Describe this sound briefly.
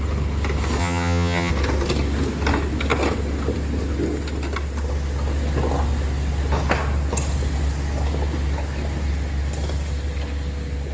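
Heavy diesel engine of earthmoving equipment running steadily with a deep, even rumble, with scattered metal clanks and knocks over it.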